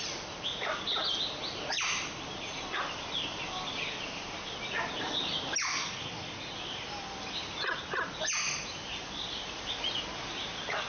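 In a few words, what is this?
animal calls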